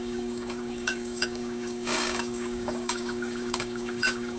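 Metal spoon clinking against a glass of ice cream: a handful of sharp, short-ringing taps, the loudest near the end, over a steady low electrical hum.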